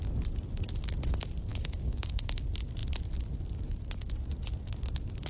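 Irregular sharp crackles and small clicks, several a second, over a steady low rumble.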